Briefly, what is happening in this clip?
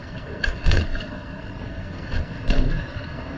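Bicycle on the move: steady wind and rolling noise with a dozen or so irregular sharp knocks and rattles as the bike and its camera mount jolt over bumps.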